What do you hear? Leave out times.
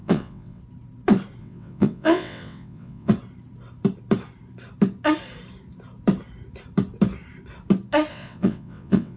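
Solo vocal beatboxing by a man.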